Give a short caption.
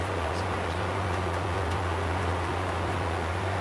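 Steady cockpit drone of a Bombardier Q400 in cruise: its Pratt & Whitney PW150A turboprops and six-blade propellers give a strong, even low hum under a steady hiss, unchanging throughout.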